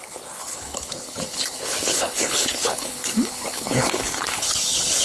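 People eating at a table: chewing, with scattered light clicks of chopsticks against bowls and a steel pot.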